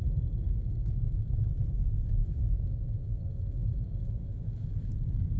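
Steady low rumble inside a car's cabin while it drives slowly on a snow-covered road: tyre and road noise on packed snow with the engine running underneath.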